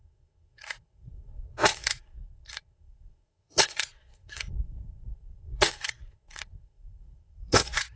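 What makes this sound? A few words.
BB pistol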